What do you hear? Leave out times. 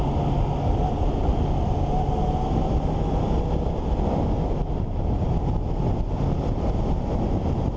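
Heavy wind rush on the microphone at riding speed, with a Suzuki GSX-S750's inline-four engine faintly heard under it, its pitch slowly rising and falling as the bike runs through the curves.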